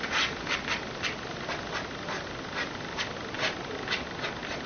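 Fingernail scraping across watercolour paper, a string of faint short scratches at about two or three a second, scraping paint out of the wash.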